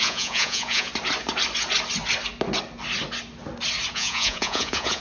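Spatula stirring and scraping thick fluffy slime against the sides of a plastic bowl, a quick run of wet, scratchy strokes with a brief pause a little after three seconds in.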